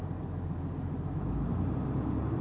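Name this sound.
bus engine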